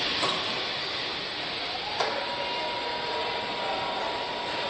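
Factory assembly-line machinery noise: a steady mechanical hiss and hum, with a clack just under half a second in and another about two seconds in, after which a steady high tone sounds.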